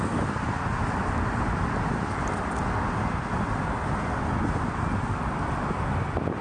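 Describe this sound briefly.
Twin-engine widebody jet airliner on final approach, its engines giving a steady, even roar.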